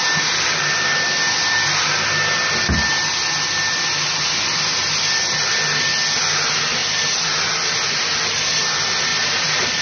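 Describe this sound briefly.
Dyson Airwrap with the firm smoothing brush running steadily, a rush of air with a thin high whine, as it is brushed through afro hair.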